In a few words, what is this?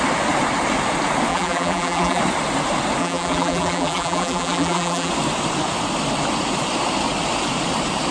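river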